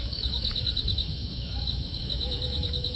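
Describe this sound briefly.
Night insects chirping in rapid, repeated trills over a low rumble.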